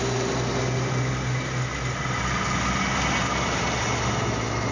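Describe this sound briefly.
Heavy diesel trucks with tall exhaust stacks approach and drive past one after another, the engine sound steady and low, building as they near and fading as they move off.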